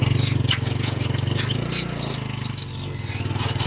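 A tricycle's motorcycle engine runs steadily under way, easing off a little about two seconds in and then picking up again. Light clicks and rattles come from the sidecar.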